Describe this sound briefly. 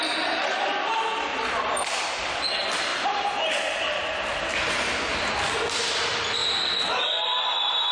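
Indoor hockey being played in a sports hall: repeated sharp knocks of sticks and ball striking, with players shouting, all echoing in the hall, and a few short high squeaks.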